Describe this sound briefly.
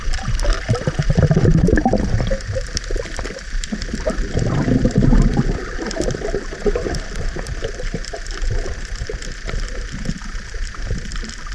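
Underwater sound picked up by an action camera.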